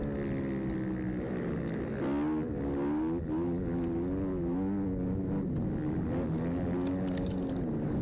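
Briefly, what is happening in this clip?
Motocross dirt bike engine heard loud and close from on board, revving hard and falling back over and over as the rider works the throttle and gears through the track's straights and turns.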